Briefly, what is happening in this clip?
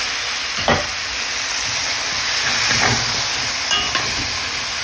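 Oxtails with chopped onion and scallion sizzling as they brown in a hot pan, stirred with a slotted metal spoon that scrapes and clicks against the pan.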